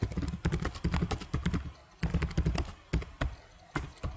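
Typing on a computer keyboard: quick runs of keystrokes with a short pause about two seconds in, thinning to scattered keystrokes near the end.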